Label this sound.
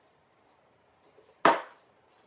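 objects on table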